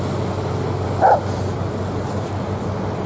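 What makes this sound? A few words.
ship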